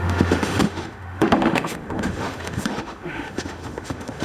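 A taped cardboard parcel box being opened and rummaged through by hand: rustling cardboard and plastic with several sharp snaps and clicks.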